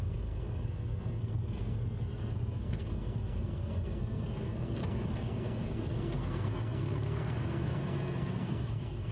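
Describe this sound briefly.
Diesel engine of a Mercedes-Benz Actros truck heard from inside the cab as the truck pulls away and drives on. It runs steadily.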